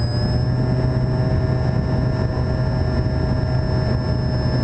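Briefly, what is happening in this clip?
Onboard sound of a radio-controlled model aeroplane in flight: a steady whine from its motor and propeller, with wind rushing over the airframe.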